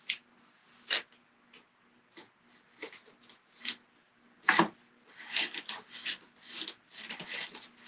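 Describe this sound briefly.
Masking tape being pulled off its roll and wound around a fishing rod blank to build up a tape arbor, heard as a series of short, irregular rasping pulls and rubs.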